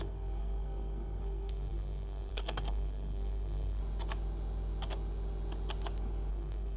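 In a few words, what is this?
computer keyboard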